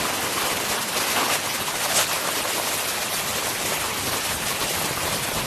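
Steady hiss of light rain falling, with a few faint drop ticks. Low wind buffeting on the microphone starts near the end.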